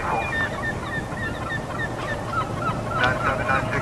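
A bird calling in a quick series of short notes, about three a second, over a steady low rumble.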